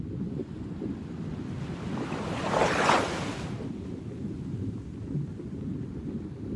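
Steady low rumble of wind and surf, with one rush of noise that swells and fades about three seconds in, like a wave washing in.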